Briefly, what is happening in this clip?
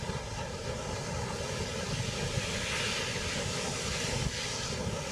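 Strong wind rushing over the microphone in gusts, over the steady drone of the ferry's engines.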